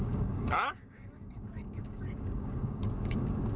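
Steady low rumble of a car's road and engine noise inside the cabin while driving, with a brief vocal sound about half a second in.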